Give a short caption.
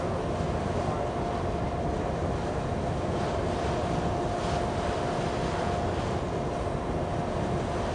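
River ferry under way: a steady rush of wind and water with a constant engine hum holding one pitch beneath it.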